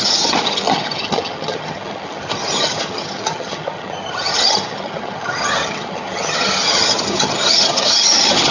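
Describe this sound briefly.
Traxxas 1/16 Summit VXL brushless electric RC truck being driven hard across grass, working its motor under load. Its motor and drivetrain noise comes in several bursts as the throttle goes on and off.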